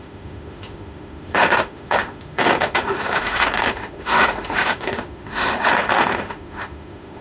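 Small flat wooden puzzle pieces clattering onto a pile on a table: a few sharp clacks starting about a second in, then lighter clicking and sliding as a hand sorts through the pieces, dying away near the end.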